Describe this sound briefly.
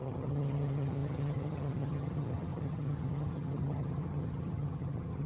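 Engine and road noise inside the cabin of a 2010 Honda Odyssey minivan as it slows down, on a test of freshly installed front brake pads.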